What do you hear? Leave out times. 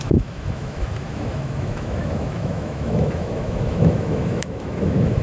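Thunder rumbling in a summer thunderstorm.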